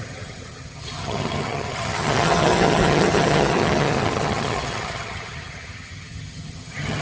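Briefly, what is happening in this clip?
Small sea waves breaking and washing up a sandy beach.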